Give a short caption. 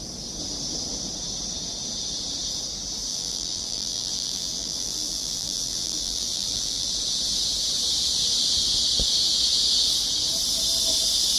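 Dense chorus of rainforest insects making a steady high-pitched shrill drone.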